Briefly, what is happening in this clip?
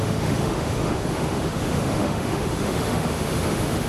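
John Deere 5715 tractor's four-cylinder diesel engine running steadily at road speed, mixed with traffic noise and wind on the microphone of a vehicle moving alongside.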